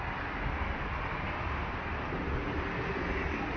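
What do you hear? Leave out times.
Steady road traffic noise from a busy city road, an even rushing hum with a low rumble underneath.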